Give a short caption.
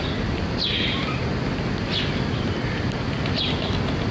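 House sparrows chirping: about seven short, falling chirps scattered unevenly.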